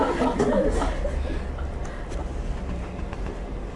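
Brief laughter in the first second or so, then a pause filled by a steady low rumble and faint room hiss.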